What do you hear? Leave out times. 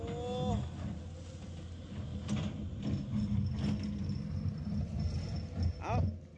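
SANY SY205C hydraulic excavator working under load, its diesel engine running steadily as the bucket digs into hard weathered rock, with a few knocks of rock against the bucket.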